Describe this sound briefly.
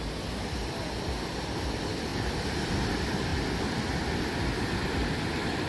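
Small waves breaking and washing up a sandy beach.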